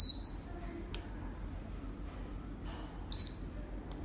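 Fipilock FL-P4 fingerprint padlock beeping as a finger on its sensor is read and it unlocks: two short high beeps at the start and another near the end. A sharp click comes about a second in.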